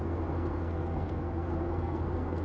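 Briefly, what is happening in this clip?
Steady cabin noise of a Boeing 737-800 at cruise, heard inside the cabin at a window by the wing: the even drone of its CFM56-7B turbofan engines and the rush of air past the fuselage, with a strong low hum underneath.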